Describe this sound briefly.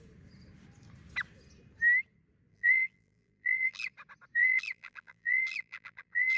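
Francolin calling.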